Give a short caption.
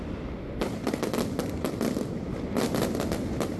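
Aerial fireworks going off in close, rapid volleys. There is an irregular stream of sharp bangs and crackle over a constant rumble, with several louder reports among them.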